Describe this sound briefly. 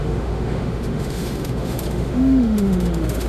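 A diamond painting canvas being handled and shifted on a light pad: the sheet rustling, with scattered crinkles and light taps.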